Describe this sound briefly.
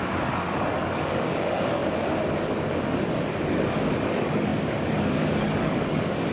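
Boeing 777-200ER's Rolls-Royce Trent 892 jet engines on landing approach: a steady, even jet noise growing slightly louder as the airliner comes in.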